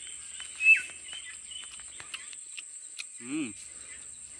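Rural outdoor ambience: a steady high insect drone with scattered bird chirps, and one loud bird call sliding down in pitch about a second in. About three and a half seconds in, a short hummed voice sound.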